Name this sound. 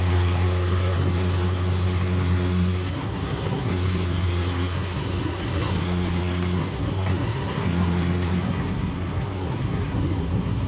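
combine harvester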